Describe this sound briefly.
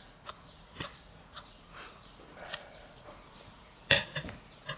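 A crisp white kerupuk cracker being bitten and chewed.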